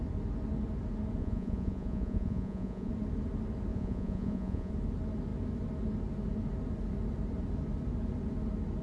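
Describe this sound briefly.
Steady low drone of a ship's engines and machinery, a rumble with a constant hum at a couple of fixed pitches.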